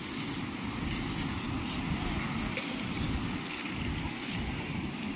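Wind buffeting the microphone in a steady low rumble, over waves breaking on a pebble shore. A brief high chirp near the end.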